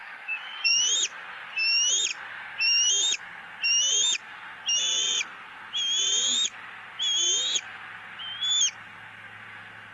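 Bald eagle calling: a series of eight short, high squealing calls, about one a second, each ending in an upward sweep.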